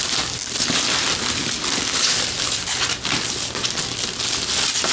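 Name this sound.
plastic bag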